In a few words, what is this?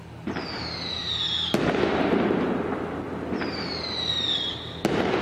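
fireworks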